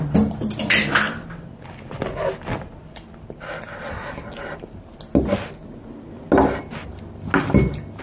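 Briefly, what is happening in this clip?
Metal fork clinking and scraping against a ceramic plate as pieces of cake are cut and lifted, in clusters of sharp clicks, with close-miked chewing in between.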